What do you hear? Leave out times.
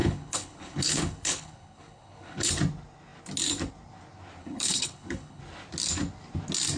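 Ratchet wrench clicking in short strokes as it turns a puller's forcing screw to draw the rear bearing out of an alternator's rear housing.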